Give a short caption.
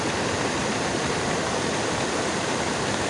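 Swollen, muddy mountain river in full flood after heavy rain, rushing past in one steady, unbroken noise of water.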